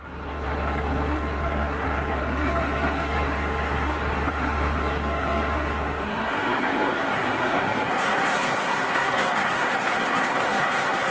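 Mechanical over-the-row blueberry harvester running in the field: a steady engine drone. About two-thirds of the way in the sound shifts to a noisier, crackling mechanical rattle.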